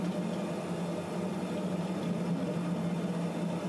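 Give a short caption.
Steady mechanical hum of a longline fishing boat's engine and hydraulic line hauler as the longline is hauled in.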